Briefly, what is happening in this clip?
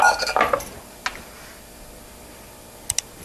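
Kitchen vessels being handled.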